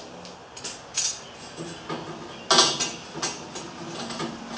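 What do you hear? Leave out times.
Metal antenna parts and hand tools clinking and knocking as they are handled on a workbench.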